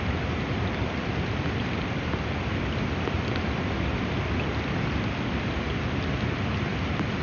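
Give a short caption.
Steady rain falling on the river and the bank, with a few scattered sharp ticks of single drops.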